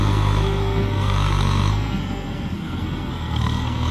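Kubota tractor's diesel engine running steadily under load as its front blade pushes mud through the water. It eases off a little about halfway through.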